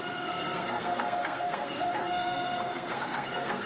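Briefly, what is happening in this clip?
Hydraulic forging press running with a steady mechanical hum and a whine that comes and goes, as its flat dies squeeze a hot steel billet.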